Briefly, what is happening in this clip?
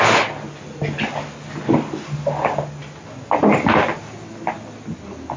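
Hand-work noise on an upholstered seat-back panel on a workbench.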